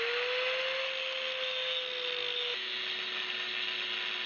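Handheld angle grinder running at full speed, its whine settling as it finishes spinning up, over the hiss of the disc grinding down a weld on threaded rod. About halfway through, the pitch drops a step as the disc bears harder on the metal.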